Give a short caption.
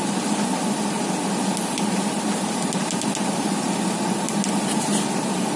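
Steady low hum of a car interior.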